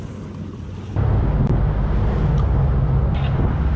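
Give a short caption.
Boat running offshore: wind buffeting the microphone over the rush of water along the hull and a steady low rumble.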